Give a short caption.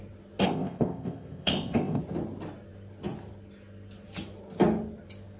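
Irregular clicks, taps and clunks of a hand tool and fittings being worked at the back of an old washing machine during a repair, with a few louder clunks spread through, over a faint steady low hum.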